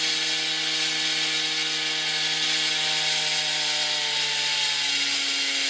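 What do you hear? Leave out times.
Power saw running and cutting continuously, a steady motor tone over a loud high hiss.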